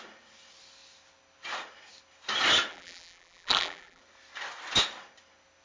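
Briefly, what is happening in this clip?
Chimney inspection camera knocking and scraping against the inside of a corrugated metal flue liner as it is lowered, in a string of irregular sharp knocks and rubs.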